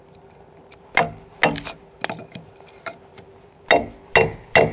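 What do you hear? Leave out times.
Wide wood chisel driven into a log with sharp metal-on-metal blows from the back of an axe, in runs of several quick strikes with short pauses between them, cutting out the cog of a Scandinavian saddle notch.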